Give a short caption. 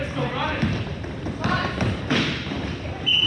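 A basketball being dribbled on a hardwood gym floor during a game, with scattered short high squeaks and the echo of a large gym.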